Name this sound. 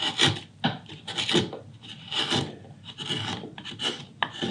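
carving gouge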